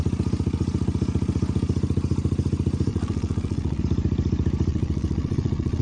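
Tata Nano's two-cylinder petrol engine idling, with a loud, rapid, even pulsing from the exhaust. The owner suspects a gap at the joint between the catalytic converter and the silencer pipe is letting exhaust out and causing the noise.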